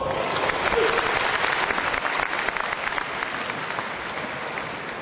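Audience applauding, swelling in the first second and then slowly tapering off.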